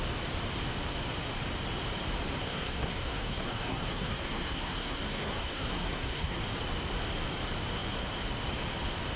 Pasamos un fin de semana super bonito de retiro. De noche, con mi hermana como asistenta de sonido... nos sentamos en un buda de piedra a oscuras a grabar los sonidos nocturnos de la finca rodeada de pinares y bosque... grillitos en un lugar mágico lleno de buena energía.
Ávila, Castilla y León, España, 11 July 2021